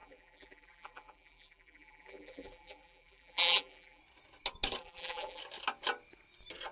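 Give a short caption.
A screwdriver working the screw terminals of a motor starter's terminal block: scattered metal clicks, scrapes and rattles.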